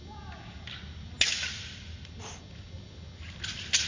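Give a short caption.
Thin, flexible wushu competition broadsword (dao) blade cracking sharply as it is swung and chopped.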